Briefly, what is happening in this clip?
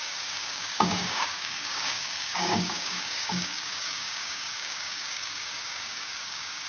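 Liver strips and sliced peppers sizzling steadily in a frying pan while being stirred with a spatula.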